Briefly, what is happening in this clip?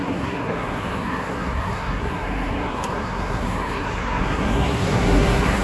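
Street traffic: a vehicle passes close by.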